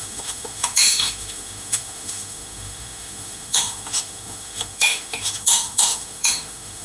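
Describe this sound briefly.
A metal spoon clinking and scraping against a bowl while thick seasoning paste is scraped out of it into the pan, in about a dozen irregular sharp clinks with a short ring.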